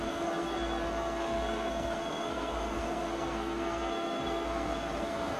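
Tikom G8000 Pro robot vacuum running in edge-cleaning mode: a steady hum of its suction motor with a constant whine over it.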